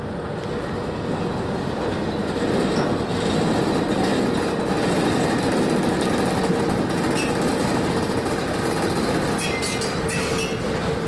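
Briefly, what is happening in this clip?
EP1M electric locomotive and its mail and baggage cars rolling slowly past as the train pulls out of the station, wheels clacking over the rail joints.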